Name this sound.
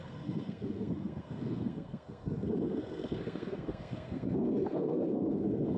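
tractor engine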